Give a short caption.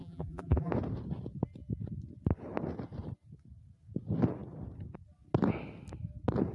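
Footsteps on a dry dirt road.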